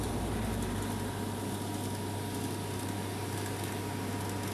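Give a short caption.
KATO N gauge model train running on the layout's track.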